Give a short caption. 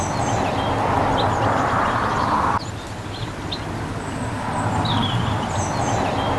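Small garden birds chirping and twittering in short high calls over a steady rushing background noise that swells and fades.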